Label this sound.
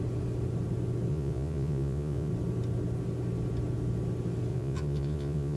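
hum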